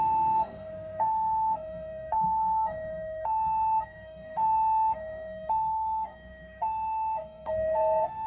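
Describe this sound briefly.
Railway level-crossing warning siren sounding a steady two-tone alarm.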